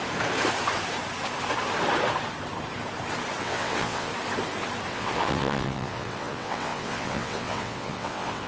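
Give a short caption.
Sea waves washing ashore, mixed with wind buffeting the microphone.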